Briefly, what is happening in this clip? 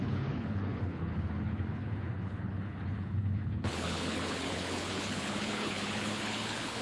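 Car driving in rain, heard from inside: a steady hiss of rain over a low engine hum.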